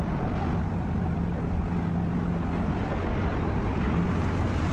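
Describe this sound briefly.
Ferry boat's engine running with a steady, even hum.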